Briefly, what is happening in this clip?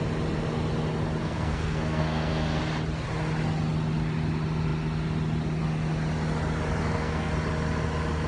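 Single-engine propeller light aircraft in flight, heard inside the cockpit: the piston engine and propeller make a loud, steady drone.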